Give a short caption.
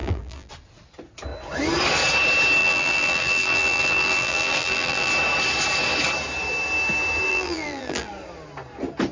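Cordless drill drilling out a stud broken off flush in a cast-iron engine vaporiser.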